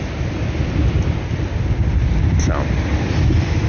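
Wind buffeting the camera's microphone, an uneven low rumble.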